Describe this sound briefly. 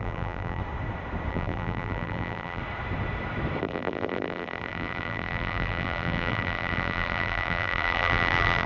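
Airbus A320 airliner's jet engines at takeoff power: a steady whine over a rumble, growing louder as the jet rolls down the runway and passes.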